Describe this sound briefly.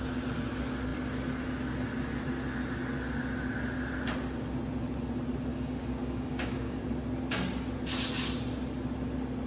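Espresso machine running with a steady hum, and its steam wand hissing as milk is steamed.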